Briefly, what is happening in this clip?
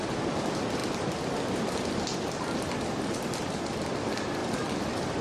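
Steady hiss of heavy rain mixed with the rush of a flooded, swollen stream, with scattered sharp drop ticks.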